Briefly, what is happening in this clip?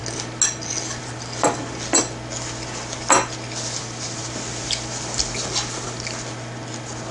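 Metal fork clinking and scraping against a ceramic salad bowl and plate while eating, with scattered sharp clinks.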